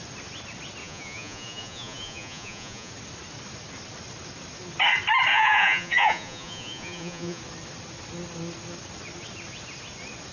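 A rooster crows once, about halfway through: a single short crow of roughly a second. Faint high chirps of small birds sound in the background.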